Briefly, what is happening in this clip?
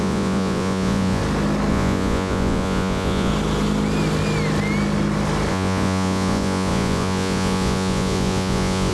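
Motorboat engine running steadily while towing an inflatable tube, over a rush of wake water and wind.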